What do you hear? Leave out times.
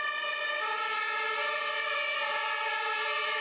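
German two-tone fire engine sirens (Martinshorn) sounding as Scania fire engines pull out, alternating between a high and a low note.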